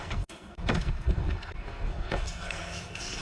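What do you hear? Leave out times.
Core SL2 stunt scooter rolling on skatepark concrete, its 110 mm wheels giving a steady low rumble, with four sharp clacks of the scooter hitting the ground or coping.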